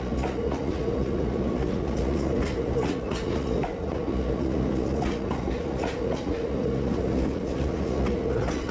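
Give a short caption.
Freight train of open box wagons rolling past close by: a steady rumble of wheels on rail with irregular clicks as the wheels cross rail joints, and a steady tone running through it.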